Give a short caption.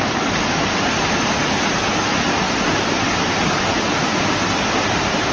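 Waterfall cascading over mossy rock into a pool.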